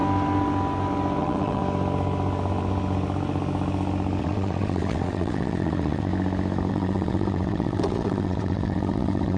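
Steady low engine hum, droning evenly, with a single short click near the end.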